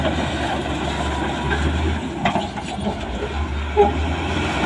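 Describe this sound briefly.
LiuGong B160C crawler bulldozer's diesel engine running under load, its steel tracks clattering as the blade pushes loose soil.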